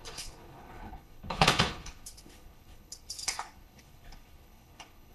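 Metal kitchen tongs clicking and a few short clatters as raw steaks are picked up from a dish, the loudest about one and a half seconds in and another about three and a half seconds in.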